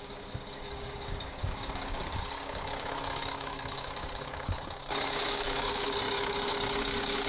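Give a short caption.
Mack truck's diesel engine idling with a steady clatter.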